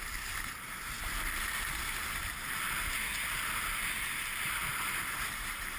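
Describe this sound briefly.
Skis sliding and scraping over packed snow on a downhill run, a steady hiss that swells and fades, with wind rushing over the microphone.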